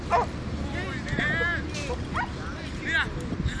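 A dog barking in a few quick, sharp barks at about three a second, then giving several high-pitched rising-and-falling yelps while working a decoy in a padded bite suit.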